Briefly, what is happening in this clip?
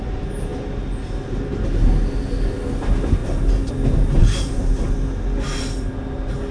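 Electric train running on the track, with a steady low rumble of wheels on rail and a steady hum.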